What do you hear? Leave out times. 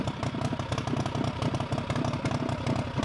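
Predator 670cc V-twin engine, built with a performance cam, running steadily through open headers with rapid, even firing pulses.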